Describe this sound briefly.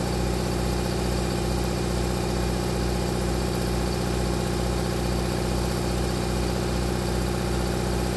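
A 1965 Owens generator's engine running steadily on compressed hydrogen and oxyhydrogen gas, at an even speed throughout.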